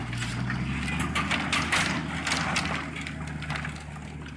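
A stack of wooden roof trusses sliding off a flatbed trailer and collapsing onto the ground: a clatter of cracking, knocking wood that thins out after about three seconds. Under it, the hauling truck's engine runs steadily.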